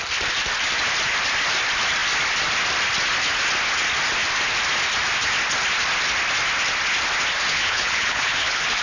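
Audience applauding in a large hall, loud, steady clapping that breaks out suddenly and keeps going.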